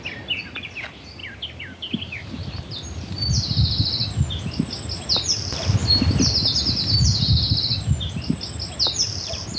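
Small songbirds singing and chirping outdoors, with quick high trills repeating from about a third of the way in, over low rumbling.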